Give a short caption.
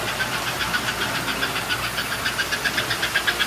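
Vintage American Flyer toy trains running on metal track: a steady, rapid mechanical rattle of wheels, gears and motors, swelling and easing slightly as the trains go round.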